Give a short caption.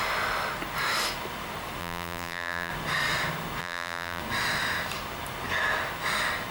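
A crying young woman's gasping breaths, short and uneven, one after another: the breathing of someone sobbing in fear.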